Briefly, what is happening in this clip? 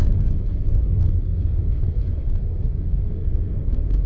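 Cabin noise of a Subaru Forester 2.0XT with a turbocharged flat-four engine, driving on a snowy road. The engine and tyres make a steady, heavy low rumble that swells and eases a little.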